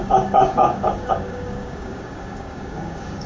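A person laughing: a quick run of about six short bursts lasting about a second and a half.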